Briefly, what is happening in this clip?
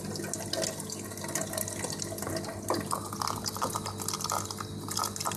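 Coffee vending machine dispensing.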